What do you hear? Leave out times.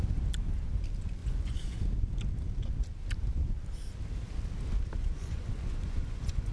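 Wind buffeting the microphone, a heavy uneven rumble throughout, with a few small clicks from eating.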